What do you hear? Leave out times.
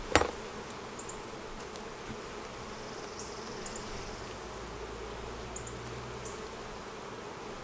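A swarm of honeybees buzzing steadily around an open hive.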